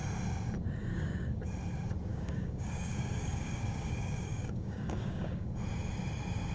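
Breath blown hard through a drinking straw onto wet watercolor paint, pushing the drops across paper. About five blows of one to two seconds each, breathy with a faint hollow tone.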